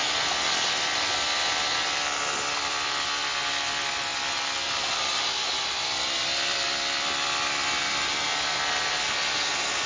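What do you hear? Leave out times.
Motorcycle engine revving hard in first gear while climbing a steep hill.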